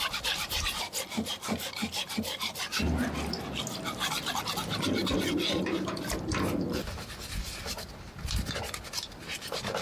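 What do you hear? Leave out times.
A bristle brush scrubbing metal vise parts in soapy water, in rapid back-and-forth strokes with a few sharp clicks as parts are handled.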